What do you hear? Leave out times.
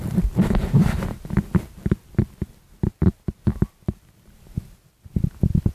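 Handling noise from a phone held right up against the face: irregular low thumps and rubbing as fingers and skin knock against the microphone.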